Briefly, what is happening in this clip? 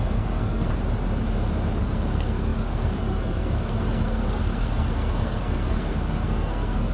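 Steady low engine rumble with a constant hum, and a few faint clicks.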